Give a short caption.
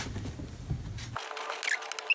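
Chef's knife chopping an onion on a plastic cutting board.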